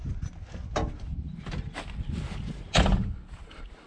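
Knocks and clatter of someone climbing out of a Massey Ferguson tractor cab through its door, with a heavy thud about three seconds in.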